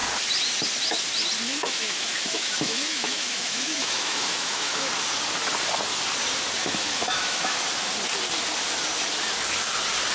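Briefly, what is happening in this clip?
Knife slicing a peeled banana on a wooden tabletop, the blade giving a few sharp knocks on the wood, over a steady background hiss.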